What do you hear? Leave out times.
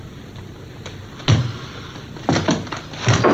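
A few footsteps on a wooden floor.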